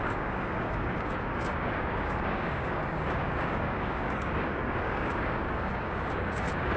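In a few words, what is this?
rocket engine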